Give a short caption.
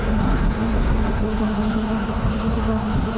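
Camera drone's electric motors and propellers humming steadily while it hovers, heard from the drone's own on-board camera.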